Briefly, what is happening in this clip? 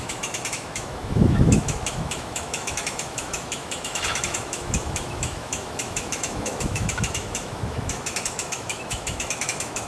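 A ratchet clicking rapidly and steadily as the tilt-up tower of a homemade wind turbine is raised, with a few dull knocks along the way.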